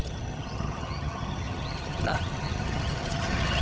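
A single sharp machete chop into a tender coconut about two seconds in, over a steady outdoor background hum.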